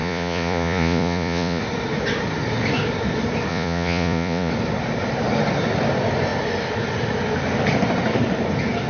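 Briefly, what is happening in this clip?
Container freight train headed by two electric locomotives passing at speed on the near track: a steady rumble of wheels on rail and wagons running by, with scattered sharp clicks as wheels cross rail joints.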